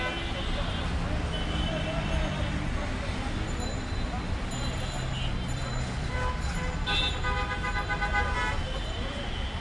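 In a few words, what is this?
road traffic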